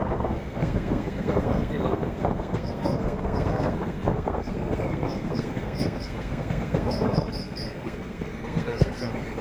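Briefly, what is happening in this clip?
Passenger train coach running at speed, heard from its open doorway: steady rumble of wheels on the rails mixed with wind rush.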